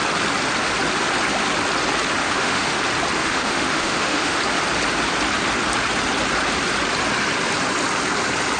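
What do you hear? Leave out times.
Small spring-fed waterfall: clear water rushing and splashing steadily over mossy rocks.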